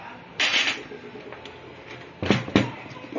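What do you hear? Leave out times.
Metal clinks and knocks from a small Shakti sewing machine head being handled and turned over while it is taken apart.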